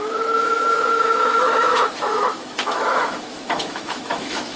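A chicken calling: one long, level note held for about two seconds, followed by a few shorter calls.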